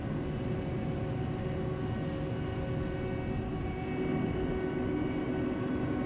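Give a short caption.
John Deere combine running in a soybean field: a steady engine drone with the rumble of the threshing machinery and several steady whining tones from the header and feeder-house drives.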